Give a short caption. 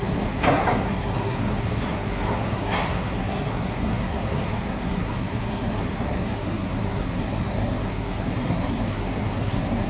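Heavy diesel engines running steadily at idle, from the trucks and the mobile crane, with a few short sharp knocks.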